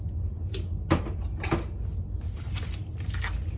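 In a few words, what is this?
food preparation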